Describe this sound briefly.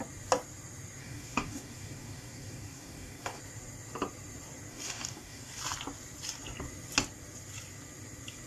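Wooden spoon stirring leafy greens as they wilt in a stainless steel pot: irregular sharp knocks and clicks of the spoon against the pot, with wet squishing of the leaves.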